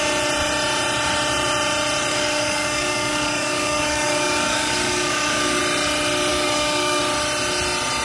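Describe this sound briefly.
Hydraulic pump unit of a vertical used-clothes baler running with a steady hum.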